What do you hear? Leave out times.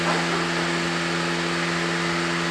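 Steady low hum made of several constant tones under an even hiss, like a fan or electrical appliance running.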